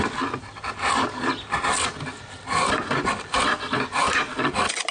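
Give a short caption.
Hand gouge paring a laminated cedar paddle blade.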